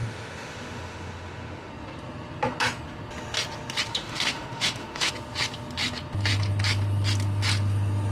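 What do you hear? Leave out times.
Cooking sounds at a ceramic pot of bok choy soup on a cooktop.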